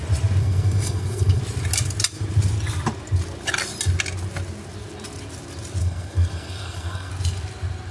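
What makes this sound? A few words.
motorbike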